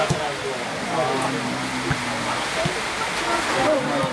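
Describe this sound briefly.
Football players and spectators shouting and talking over one another.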